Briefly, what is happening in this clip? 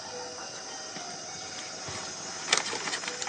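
Paper crinkling and rustling as it is handled.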